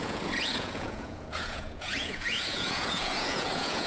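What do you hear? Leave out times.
Arrma Kraton 4S RC monster truck driving on dirt: its electric motor whines up and down in repeated throttle bursts over the hiss of tyres on the dirt.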